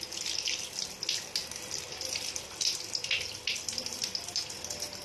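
Tap water running and splashing over a hand as henna paste is rinsed off the fingers: a steady hiss of the stream with irregular spatters.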